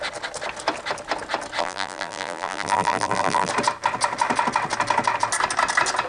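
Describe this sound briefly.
A 10 mm ratcheting wrench clicking as a bolt is backed out.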